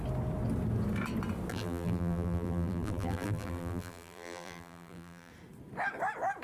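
Vehicle engine running, heard from inside the cab, with scattered clicks and rattles; the rumble stops abruptly about three and a half seconds in as the door opens. Near the end a small dog barks three times.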